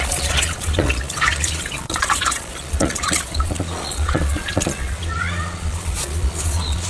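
Wet dripping and sloshing of hands washing food in a metal bowl of water, with small clicks and scrapes of a knife hollowing out the inside of a bitter gourd.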